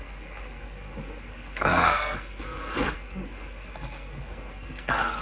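A man eating a Carolina Reaper hot chicken tender: quiet mouth clicks while chewing, with a loud breath out about one and a half seconds in and two shorter ones later.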